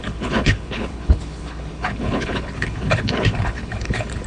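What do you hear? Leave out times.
Clicks, taps and metallic rattling from an RC crawler's metal chassis rails and small screws being handled and fastened by hand.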